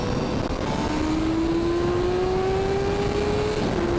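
Honda CBR 600's inline-four engine accelerating hard, its pitch climbing steadily, then dipping slightly near the end, over heavy wind rush on the onboard microphone.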